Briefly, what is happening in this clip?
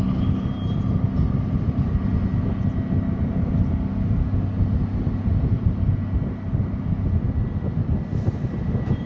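Grab dredger's crane winch engine running with a steady low rumble and hum, under wind on the microphone.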